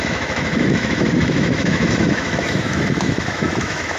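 Motorcycle engine running while the bike is ridden slowly along a gravel track, a dense low rumble that eases off a little near the end.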